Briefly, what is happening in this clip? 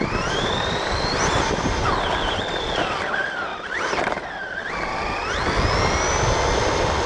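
Team Associated RC10B4.2 electric buggy heard from on board.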